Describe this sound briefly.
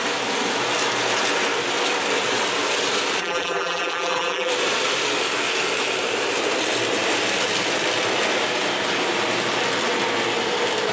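N gauge model train running on its track.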